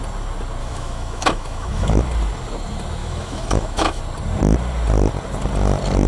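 A car engine and road rumble heard from inside a car, with about six sharp knocks or rattles at irregular moments.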